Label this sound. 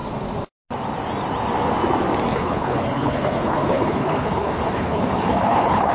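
traffic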